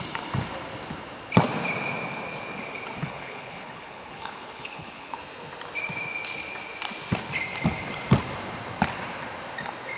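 Table tennis doubles rally: the ball clicking off bats and table at an irregular pace, with several louder hits. Short high squeaks of shoes on the court floor come a few times.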